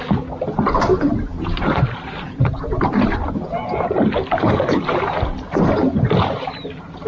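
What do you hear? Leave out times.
Water slapping against the hull of a small boat in irregular knocks and splashes, over a faint steady low hum.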